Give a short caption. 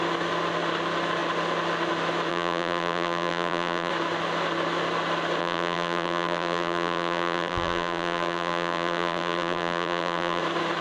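Electric blender running steadily at one speed, a loud, even motor whir.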